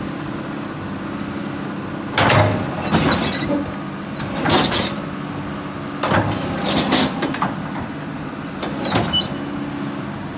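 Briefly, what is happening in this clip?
Excavator's diesel engine running steadily under load as the machine hauls itself onto a truck's trailer.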